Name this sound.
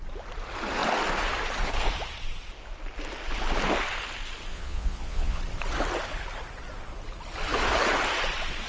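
sea waves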